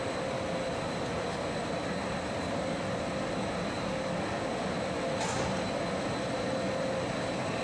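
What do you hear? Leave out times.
Passenger train running on the rails as it pulls in to its terminus, heard from aboard.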